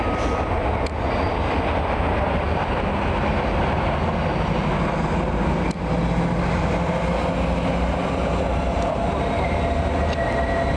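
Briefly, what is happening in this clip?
New York City Subway L train pulling out along elevated steel track, its wheels and running gear rumbling steadily on the el structure.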